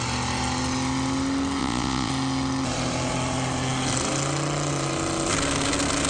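Drag-racing truck's engine running loud and steady, its pitch shifting in steps a few times in the second half.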